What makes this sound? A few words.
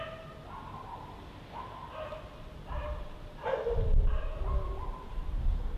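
dog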